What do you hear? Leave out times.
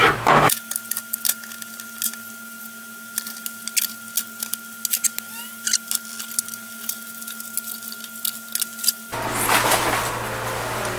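Small, sharp metal clicks and taps of hand tools on a bicycle rear derailleur as its pivot pins are pushed out and small clips are set down, scattered irregularly.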